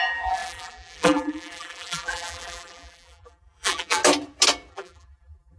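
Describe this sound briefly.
Metal parts of a Pomoly Dweller folding wood stove clanking and clinking as it is assembled: a series of sharp metallic knocks, a few ringing briefly, with short pauses between them.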